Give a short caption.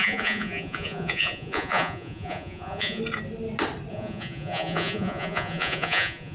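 Measuring spoon scraping yogurt out of a ceramic bowl and knocking against the bowl and small plastic containers: light clicks and scrapes in irregular clusters.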